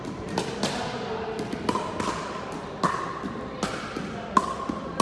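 Pickleball rally: a hard plastic ball popping off paddles and bouncing on a wooden floor, sharp knocks about every half second to a second, each ringing briefly and echoing in a large sports hall.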